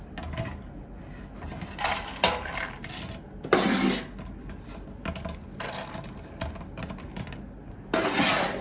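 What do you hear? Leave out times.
A metal ladle scooping parboiled rice from a metal bowl and tipping it into a metal pot, with scrapes and clinks of metal on metal.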